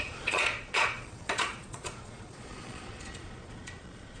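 A few light metal clicks and taps, about six in the first two seconds, as a connecting rod cap is handled and fitted onto its rod on an engine's crankshaft, then only faint room tone.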